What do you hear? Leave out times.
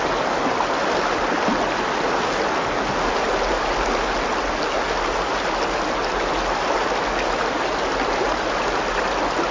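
Shallow river water flowing steadily over a rocky bed, an even rushing babble with no distinct splashes.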